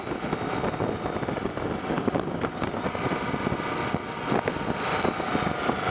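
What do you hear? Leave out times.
Yamaha XV 750 V-twin engine running while riding, with wind rushing over the microphone.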